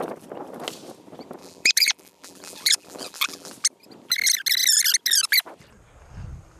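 Repeated sharp squeaks in quick runs, the loudest about four to six seconds in, over footsteps crunching on gravel.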